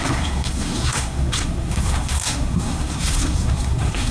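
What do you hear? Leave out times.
Panini Prizm trading cards handled and flipped through by hand: faint, irregular clicks and slides of cards and their plastic sleeves against one another.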